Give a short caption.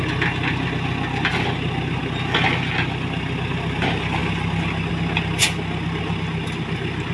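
Tipper truck's diesel engine running steadily as the hydraulic hoist raises the bed.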